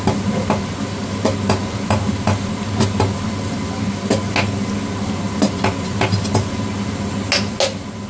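A nearly empty chili sauce bottle being tapped and shaken over a wok to get the last of the sauce out: uneven sharp taps, about two a second, the loudest pair near the end, over a steady low hum.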